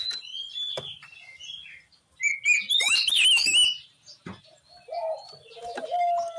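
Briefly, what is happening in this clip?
Oriental magpie-robin singing.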